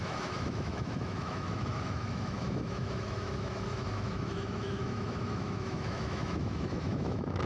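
Engine and road noise of a Mahindra pickup heard from inside the cab while it drives steadily along a highway. Near the end, wind buffets the microphone.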